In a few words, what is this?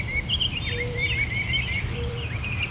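birds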